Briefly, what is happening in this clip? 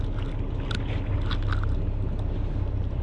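Charter boat's engine running with a steady low hum, with a few light clicks and rattles of a fishing reel and tackle being handled.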